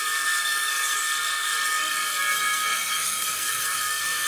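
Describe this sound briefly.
Electric angle grinder grinding into a steel truck chassis: a steady, loud whine over a hiss.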